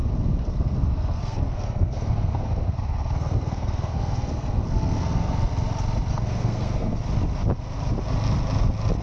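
A vehicle engine running on the move, with steady rumbling noise over the microphone.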